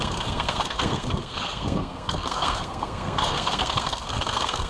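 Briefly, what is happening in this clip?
Mountain bike running fast down a dirt trail: wind buffets the camera microphone over the tyres rolling on loose dirt, and the bike rattles over the bumps.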